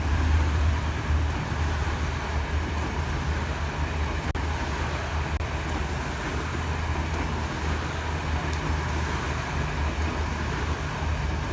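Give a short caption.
Sri Lankan diesel passenger train passing close by.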